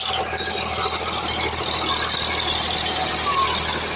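Farm tractor's diesel engine running steadily under load as it pulls a rotary tiller through the field soil.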